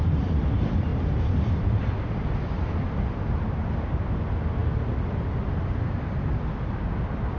City sounds recorded from a recently rebuilt bridge. Recorded with Zoom H2n.
Gdańsk, Poland, 20 September, 11:16